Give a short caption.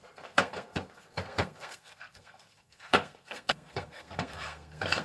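Small steel vise parts clicking and knocking against a stainless steel work surface and against each other, with wet rubbing and sloshing between the knocks, as gloved hands work them in a puddle of paint remover.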